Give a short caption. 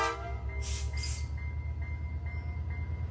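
Diesel commuter locomotive pulling slowly into a station.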